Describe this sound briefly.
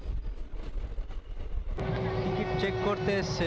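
A passenger express train running, heard from its open coach doorway: a steady low rumble with a stream of wheel clicks over the rail joints as it picks up speed.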